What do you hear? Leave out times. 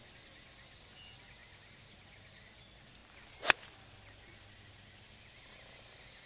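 A golf club swung through a full shot and striking the ball off the fairway.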